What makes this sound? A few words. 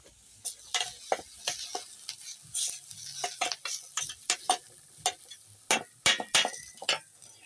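spoon stirring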